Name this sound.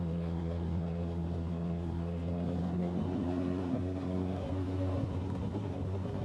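race car engine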